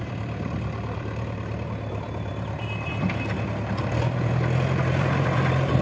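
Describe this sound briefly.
Diesel engine of a JCB 3DX backhoe loader running as the front bucket is worked.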